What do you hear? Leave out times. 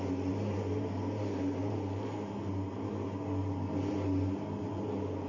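Thermal fogging machine running with a steady drone while spraying insecticide fog against dengue mosquitoes.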